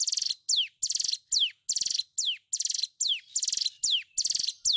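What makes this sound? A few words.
hill prinia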